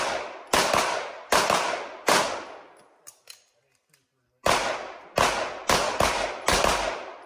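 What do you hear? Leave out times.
Handgun shots from several shooters firing at once.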